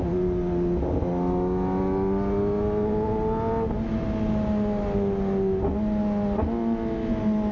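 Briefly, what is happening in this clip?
Kawasaki ZX-10R's inline-four engine and exhaust running at cruising speed.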